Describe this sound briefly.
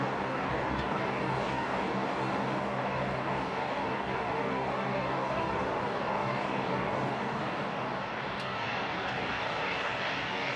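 Kawasaki C-1 transport's two JT8D turbofan engines running at taxi power: a steady jet rumble and whine.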